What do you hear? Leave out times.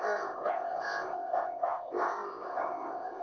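A Siberian Husky, a Basset Hound and a small dog howling together, several voices overlapping with wavering, gliding pitches.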